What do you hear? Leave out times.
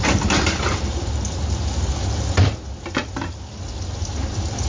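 Arepa dough frying in a little oil in a pan, a steady sizzle.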